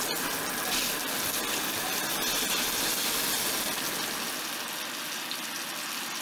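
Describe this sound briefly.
Filet mignon sizzling steadily as it sears in butter in a very hot cast-iron skillet.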